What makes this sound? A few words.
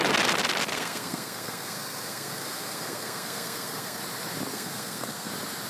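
motorboat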